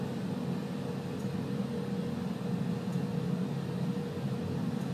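Steady hiss and low rumble of a glassblowing bench burner's flame as glass is heated in it, with a faint steady hum.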